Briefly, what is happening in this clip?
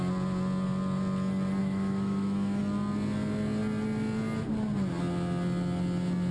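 Toyota Yaris Cup race car's four-cylinder engine heard from inside the cabin, running hard at high revs on track.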